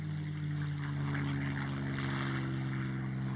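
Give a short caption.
Packard-built Merlin V-12 engines of P-51 Mustangs in three takes. In the first, one runs at takeoff power on its roll, its pitch falling as it passes.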